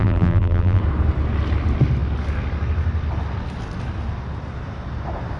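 Riding noise on a Suzuki V-Strom 1050 motorcycle: a steady low rumble of wind and engine on the microphone, easing off gradually through the second half.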